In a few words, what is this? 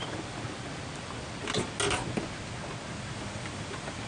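knock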